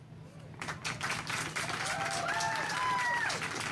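Audience applauding. The clapping starts about a second in and grows louder, with a brief call from someone in the crowd midway.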